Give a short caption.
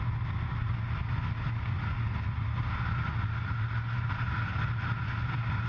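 Car driving at steady cruising speed: a constant low engine and tyre drone with road noise, unchanging throughout.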